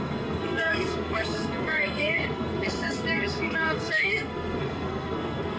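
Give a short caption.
Short bursts of voices coming through a phone's speaker on a video call, over a steady hum and hiss.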